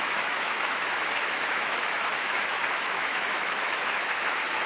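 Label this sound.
applause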